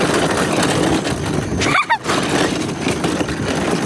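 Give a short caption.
Wind buffeting and rumble on a phone's microphone held low on a moving child's bicycle, with tyre noise from the pavement.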